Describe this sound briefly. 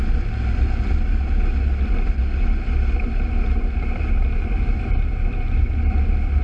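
Mercury 115 Pro XS outboard running at a steady speed on a 13 ft inflatable RIB under way, a constant drone over a heavy low rumble that doesn't let up.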